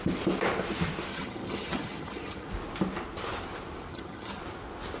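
Soft mouth and chewing sounds, a few small clicks in the first second, then faint rustling as a paper napkin is handled.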